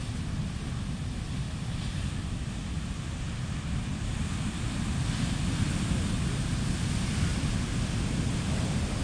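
Heavy storm surf from a distant hurricane's swell, waves breaking and crashing onto the beach in a continuous roar of rushing water, swelling a little louder about halfway through. Wind rumbles on the microphone underneath.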